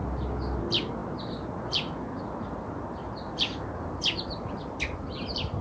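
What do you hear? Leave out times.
Small songbirds chirping, a busy stream of short, high calls one after another, over a steady low background rumble.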